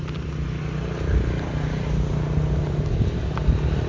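A steady low engine hum, with a few faint light clicks.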